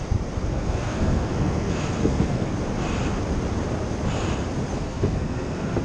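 Rushing white water around a rowed surf boat, with wind buffeting the microphone. A soft hiss recurs about once every second and a bit, in time with the crew's oar strokes.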